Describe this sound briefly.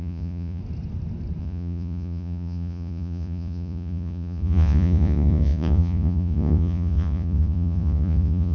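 Airbus A380 cabin noise on landing: a steady low hum from the engines and airflow.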